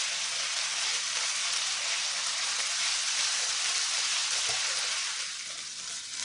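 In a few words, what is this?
frying pan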